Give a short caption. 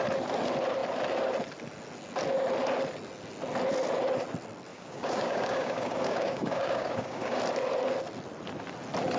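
Mountain bike ridden fast down a dirt jump trail: tyres rolling and crunching over dirt with rattling and a steady hum.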